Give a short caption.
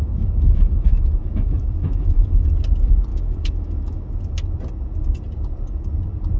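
Car driving through town streets, heard from inside the cabin: a steady low rumble of engine and tyres on the road.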